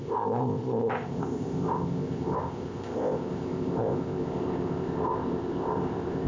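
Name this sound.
dog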